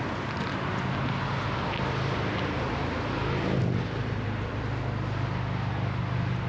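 Road traffic: a steady engine hum, with one vehicle passing loudly about three and a half seconds in.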